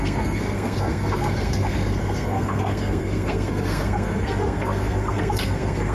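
Aquarium filter running: a faint, steady low hum with soft trickling and dripping of water, and a few soft ticks.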